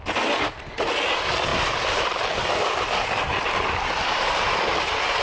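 Snow shovel pushed along a concrete sidewalk: two short scrapes, then about half a second in one long, steady scrape of the blade.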